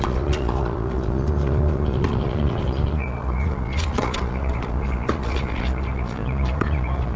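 Tennis racket striking a tennis ball: one loud, sharp hit about three and a half seconds in, with fainter hits and ball bounces from the far court around it.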